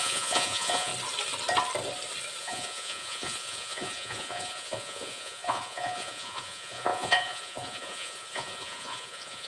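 Ginger-garlic paste sizzling in hot ghee and oil in a pressure cooker, the sizzle slowly dying down, while a wooden spatula stirs it with irregular scrapes and knocks against the pot; one knock about six and a half seconds in stands out.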